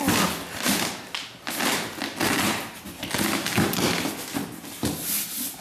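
A cardboard parcel box set down on a hard floor with a thump, then hands scratching, tapping and rustling at the cardboard and its packing tape as it is picked open.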